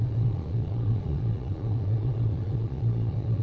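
A steady low hum with faint background noise.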